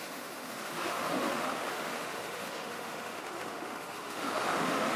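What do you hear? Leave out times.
Small waves breaking on a sandy shore.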